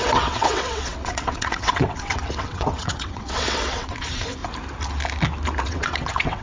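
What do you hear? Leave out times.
French Bulldog biting and chewing a strawberry from a hand: many small wet clicks and smacks of the mouth and teeth.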